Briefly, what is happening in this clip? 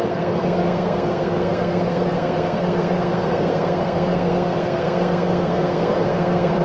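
ST44 (M62) diesel locomotive's two-stroke V12 engine idling steadily, with a slow, even pulsing hum.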